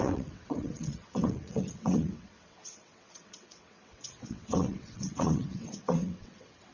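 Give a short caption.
A stone roller pushed back and forth over a flat stone grinding slab, grinding a coarse masala paste by hand.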